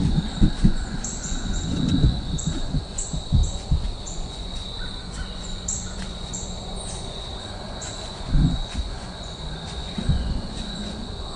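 Deer stepping through dry fallen leaves, irregular rustling footfalls, over a steady high chirping.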